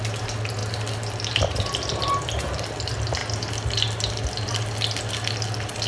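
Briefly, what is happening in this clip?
Pork lumpia frying in hot oil in a stainless skillet: a steady sizzle full of crackles and pops, with metal tongs clicking against the pan as the rolls are turned.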